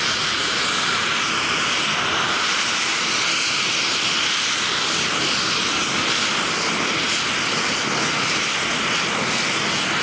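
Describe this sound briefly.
Radio-controlled scale model Kamov Ka-52 Alligator helicopter running, its motor and counter-rotating coaxial rotors making a steady, loud, high rushing whir as it lifts off and hovers.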